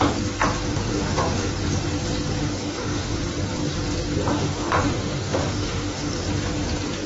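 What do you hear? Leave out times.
Chicken pieces frying in a pan, a faint steady sizzle, with scattered clinks and knocks of kitchen utensils.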